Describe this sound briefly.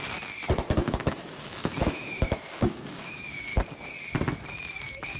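Consumer aerial fireworks in a rapid finale barrage: many loud bangs and crackles of bursting shells in quick succession, nearly without pause. A few falling high-pitched tones sound above the bangs.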